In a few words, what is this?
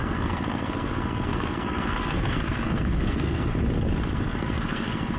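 tractor engine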